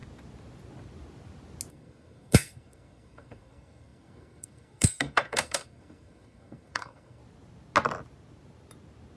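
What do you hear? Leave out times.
Steel nail clippers snapping through long, hard gel nail extensions to cut the old set off: a series of sharp cracks at irregular intervals, with fainter clicks of the clippers between them.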